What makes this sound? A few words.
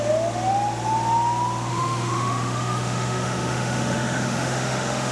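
fire engine siren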